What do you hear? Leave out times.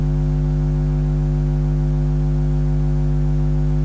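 Steady electrical mains hum, a low drone with a buzz of overtones that never changes, on the soundtrack of a silent home movie.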